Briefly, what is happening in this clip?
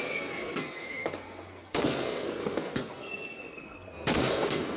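Aerial fireworks going off in quick succession: sharp bangs and crackling bursts one after another.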